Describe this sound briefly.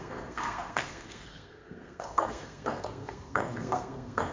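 Table tennis rally: the celluloid-type plastic ball clicking off the rubber-faced bats and bouncing on the table. Two single clicks come first.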